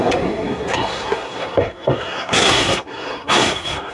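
Plywood board handled on a pillar drill's table after drilling: the drill's sound fading out, then several sharp wooden knocks and two short scrapes.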